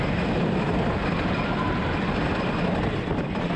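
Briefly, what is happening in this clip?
Wooden roller coaster train running at speed over wooden track: a loud, steady rumble and rattle of the wheels and cars, heard from on board.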